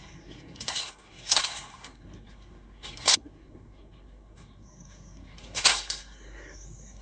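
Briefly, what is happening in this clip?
Four short bursts of clinking and rattling from small hard objects.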